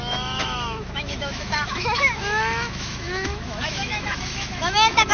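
Several people talking and exclaiming at once, over the steady low rumble of a vehicle cabin; the voices grow louder near the end.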